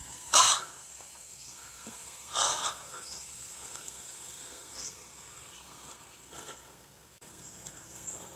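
Two short breathy voice sounds about two seconds apart, the first the word "pa", with faint short high chirps of small birds now and then.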